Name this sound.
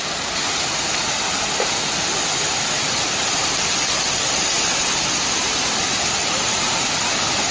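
waterfall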